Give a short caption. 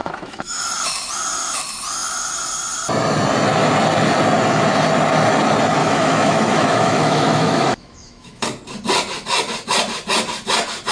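A utility-knife blade scraping leftover PVC foam board off a wooden strip in short, irregular strokes.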